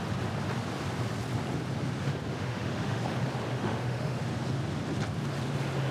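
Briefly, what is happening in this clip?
Motorboat engines running with a steady low drone under the wash of breaking waves and surf, with wind buffeting the microphone.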